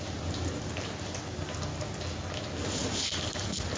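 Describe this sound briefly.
Thick egg masala gravy of tomato, onion and yogurt, made without added water, simmering in a nonstick frying pan: a faint sizzle with scattered small pops and spits.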